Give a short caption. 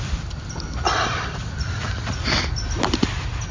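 Golf club swung into bunker sand.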